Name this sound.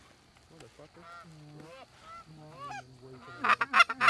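goose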